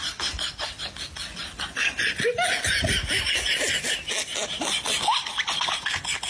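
Plastic snack bag crinkling in a fast, even run of crackles, with laughter joining in about two seconds in.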